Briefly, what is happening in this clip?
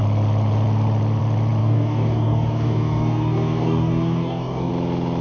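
Single-engine light aircraft's piston engine and propeller running at low power while taxiing on a grass strip: a steady, deep drone.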